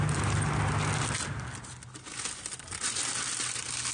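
Packaging being torn open and crinkled by hand to get at a new portable toilet. A steady low hum in the background stops about one and a half seconds in.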